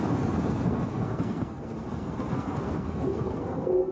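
Wind rushing through the open cabin of a 2022 Chevrolet Camaro convertible driving at speed, over the running of its four-cylinder engine. A brief louder pitched note comes near the end.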